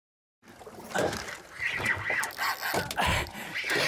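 After a brief dead silence, the open-water noise of a small fishing boat at sea, with two sharp knocks about a second in and about three seconds in.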